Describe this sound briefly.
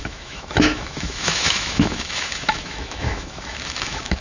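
A hand tool chopping and scraping into a packed earth wall with roots in it: irregular sharp knocks among scratchy rustling, with loose soil falling away.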